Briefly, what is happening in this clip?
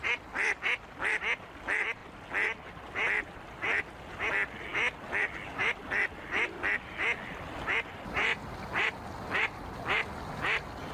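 Canada goose goslings peeping in a rapid run of short, high, even peeps, over faint water lapping.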